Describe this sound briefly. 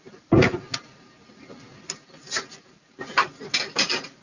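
Scattered light clicks and taps from someone working at a computer desk, at an uneven pace.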